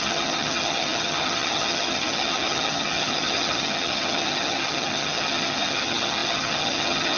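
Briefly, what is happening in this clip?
F-35 Lightning II jet engines running on the ground: a loud, steady rush of jet noise with high whining tones.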